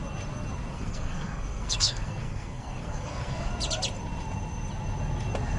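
House sparrows chirping faintly: a quick, high chirp about every two seconds, three in all, over a low steady background rumble.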